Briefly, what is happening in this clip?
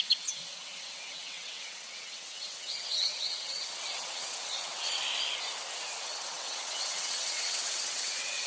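Woodland ambience.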